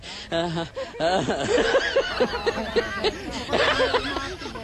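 People laughing and chuckling, mixed with bits of talk.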